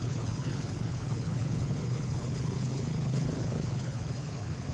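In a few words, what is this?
background noise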